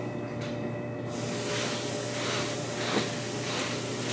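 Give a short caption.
A steady low hum with four brief knocks or clacks.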